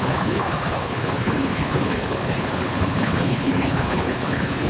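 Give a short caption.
Freight train of covered hopper wagons rolling steadily past, a continuous noise of wheels running over the rails with no let-up.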